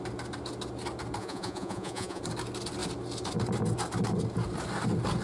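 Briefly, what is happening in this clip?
Paper towel dabbing and rustling against a painted foam sculpture: clusters of quick soft taps and crinkling.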